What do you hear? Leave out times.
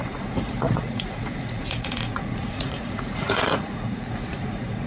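Small objects being handled and set down on a desk: a few short rustles and knocks.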